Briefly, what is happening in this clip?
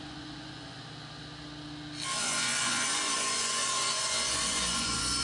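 Hybrid table saw running with a steady motor hum.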